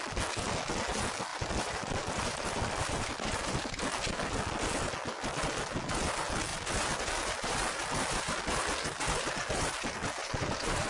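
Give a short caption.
Fireworks barrage: firecrackers bursting in rapid, unbroken succession, a loud continuous crackle of reports with no pause.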